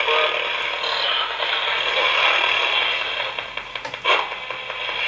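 Ghost box sweeping through radio frequencies: a steady hiss of radio static, choppy and flickering, with a short sharp click about three and a half seconds in.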